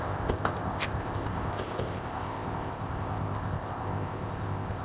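Thickened liquid boiling in a stainless steel pot on a gas burner, with a spoon stirring through the glutinous rice balls; a few light knocks of the spoon against the pot in the first couple of seconds over a steady bubbling hiss.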